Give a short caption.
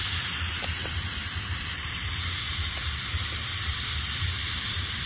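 Firework smoke bombs hissing steadily as they burn and pour out smoke.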